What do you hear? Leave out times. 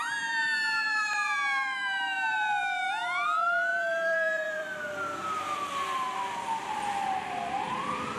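Fire engine responding under sirens.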